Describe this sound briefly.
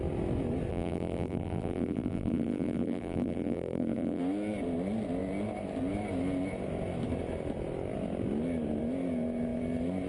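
Dirt bike engine being ridden on a trail, the revs rising and falling over and over as the rider works the throttle.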